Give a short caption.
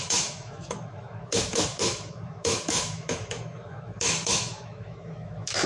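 Green papaya being shredded on a hand-held metal grater: about a dozen short, sharp scraping strokes in quick clusters of two to four, with short pauses between.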